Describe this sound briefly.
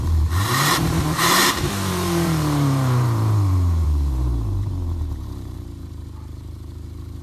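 Exhaust of a 2001 Subaru Forester's 2.5-litre flat-four, running through an Xforce Varex valved muffler: idling and revved in several quick blips, each sweeping up and easing slowly back down to idle.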